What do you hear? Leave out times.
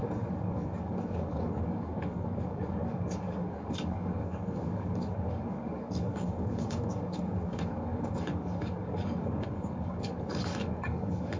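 Eating and food-handling sounds: scattered small clicks and crackles of fingers tearing pieces of charred fried chicken and pulling at a bell pepper over a plate, over a faint steady low hum.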